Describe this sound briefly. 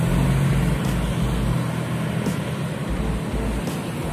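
Road traffic on a city street: cars and motorbikes passing.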